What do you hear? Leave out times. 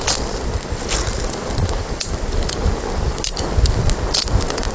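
Open wood fire of twigs and branches crackling, with irregular sharp pops.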